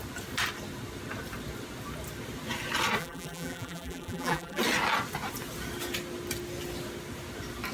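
Wide-bladed kitchen knife slicing through raw pork shoulder on a plastic cutting board: a sharp tap of the blade about half a second in, then rasping cutting strokes around two and a half seconds in and again, louder, around four and a half seconds in.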